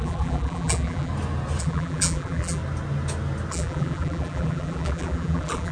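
Elevator car travelling in the hoistway, heard from inside the cab: a steady low hum with several light clicks and rattles scattered through it.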